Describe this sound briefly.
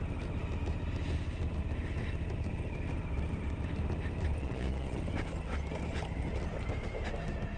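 Suzuki V-Strom 1050XT's V-twin engine running at low revs with a steady, uneven low thrum as the bike rolls slowly over a rocky gravel track, heard from on the bike.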